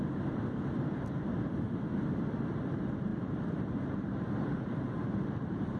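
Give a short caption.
Loud, steady rush of jet engine and airflow noise heard inside an airliner cabin during the landing roll down the runway.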